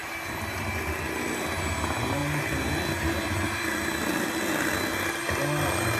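Electric hand mixer running steadily, its beaters whipping a chocolate and butter cream in a bowl, with a steady motor whine.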